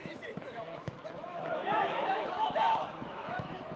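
Men shouting during a football match, their voices peaking about two to three seconds in, with a few short thuds of the football being kicked.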